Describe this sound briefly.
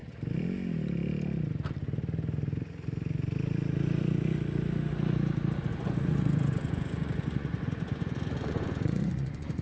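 Mitsubishi Pajero's engine labouring as the 4x4 crawls up a steep rocky slope.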